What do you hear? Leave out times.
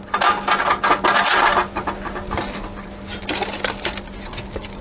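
Short clinks and knocks of steel plates and tools being handled.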